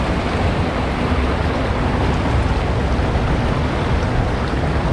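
Steady rush of churning water around a river-rapids raft, with wind buffeting the microphone as a low rumble.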